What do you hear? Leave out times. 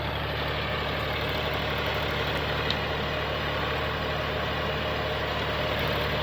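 Massey Ferguson 7250 DI Power Up tractor's diesel engine running steadily under load as it drives a 42-blade Balwan rotavator, its blades churning the soil.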